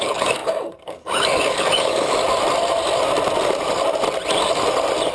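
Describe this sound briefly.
On-board sound of a radio-controlled 4x4 truck driving over gravel.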